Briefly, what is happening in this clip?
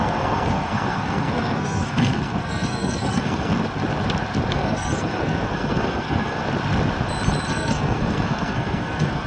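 Steady wind rushing over a bike-mounted action camera's microphone at about 26 mph on a road bike, mixed with tyre and road noise.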